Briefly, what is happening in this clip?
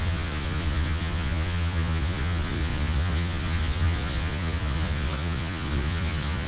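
Water running steadily, an even unbroken rush with no change.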